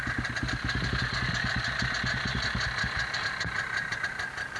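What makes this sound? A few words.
ATV engine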